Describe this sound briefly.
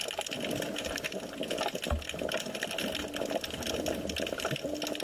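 Muffled underwater sound from a GoPro in its waterproof housing.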